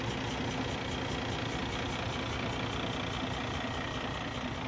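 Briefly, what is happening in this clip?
Cummins ISX15 diesel engine idling.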